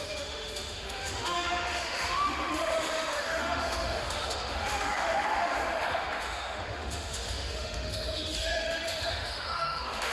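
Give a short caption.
A basketball bouncing on a hardwood gym floor during live play, with players and spectators calling out. The sound echoes in the large gym hall.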